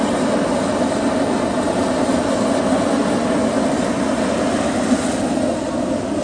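Gas burner roaring steadily as it blows hot air into a large hot-air balloon to inflate it.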